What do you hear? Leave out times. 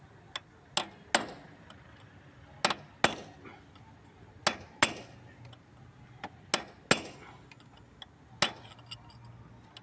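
Hammer blows on a steel chisel set into the cylinder head of a Renault Clio 3 1.5 dCi diesel, giving sharp metallic clinks. About a dozen strikes come at irregular intervals, often two in quick succession, as a stuck part in the head is knocked loose.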